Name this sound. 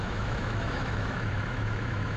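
vehicle engine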